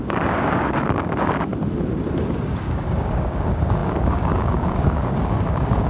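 Wind buffeting a phone's microphone from a moving car, a loud steady rush with deep rumble under it. A brighter hiss in it eases off about one and a half seconds in.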